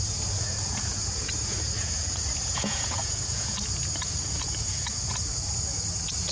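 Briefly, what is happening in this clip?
Steady high-pitched insect chorus, with a low rumble underneath and scattered small clicks and taps.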